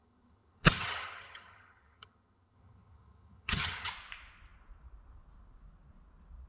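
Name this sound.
rifle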